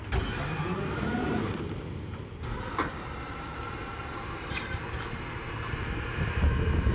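Rear-loader garbage truck running with a steady low rumble while trash is loaded by hand into its hopper, with scattered clattering knocks and one sharp bang about two and a half seconds in.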